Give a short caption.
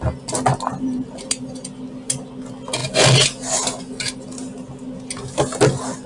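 A cardboard box being opened by hand: its packing tape is cut and the flaps are pulled open, giving scattered scrapes, taps and rustles of cardboard. A steady low hum runs underneath.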